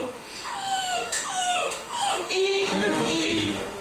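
A small terrier whining in a run of high-pitched, falling whimpers.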